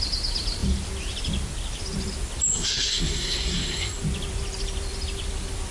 Arroyo de Humaina, Malaga, Spain - Morning by Humaina hotel
Morning outside of Humaina hotel - birds (Great Tit, Blue Tit, Blackbird), some sounds from downstairs kitchen.
Málaga, Spain, 13 December, 08:30